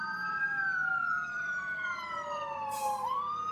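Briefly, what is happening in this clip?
Several emergency sirens sounding at once, from a fire engine and a police car, mixing slow wails with rapid yelps.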